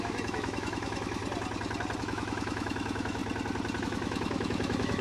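Kubota 15.5-horsepower single-cylinder diesel engine of a two-wheel walking tractor idling steadily, with an even, rapid pulse from its firing strokes.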